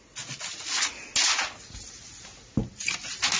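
Rustling and rubbing handling noise as objects and the phone are moved about, in several short hissing bursts, with a dull knock just before two and a half seconds in.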